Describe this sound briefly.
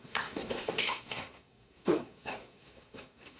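A person breathing close into the microphone: a few slow, noisy breaths that swell and fade.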